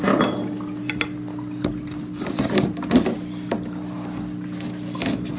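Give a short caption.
A steady low hum under scattered hard clicks and knocks.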